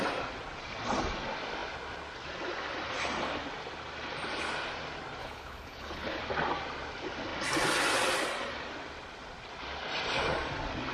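Waves washing in and receding every second or two, with wind noise on the microphone and a steady low rumble underneath; the loudest wash comes about eight seconds in.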